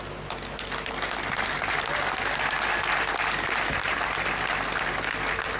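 Audience applauding: scattered claps at first that thicken into steady applause, then thin out near the end.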